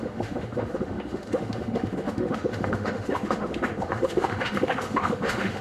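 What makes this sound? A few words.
sizzling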